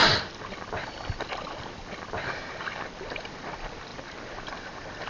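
Sea water splashing and lapping as hands work a fishing net at the surface, with one loud splash just after the start that lasts about half a second.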